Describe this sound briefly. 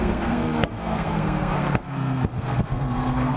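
Lotus Exige race car's engine heard from inside the cockpit at racing speed.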